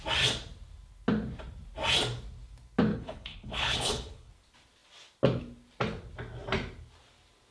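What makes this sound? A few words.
table saw, hand plane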